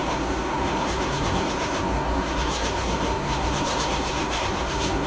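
A paintbrush scrubbing and dabbing paint onto a stretched canvas in quick, repeated scratchy strokes, faint, over a steady thin high whine.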